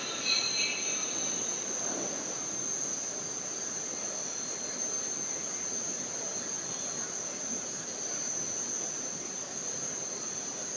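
Steady hum of a standing 81-760 Oka metro train with its doors open, over a steady high whine. A high squeal fades out in the first second or so.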